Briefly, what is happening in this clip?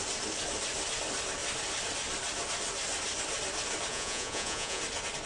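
Shaving brush working shave-soap lather on the face: a faint, steady bristly rubbing as the brush is swirled over cheeks and neck.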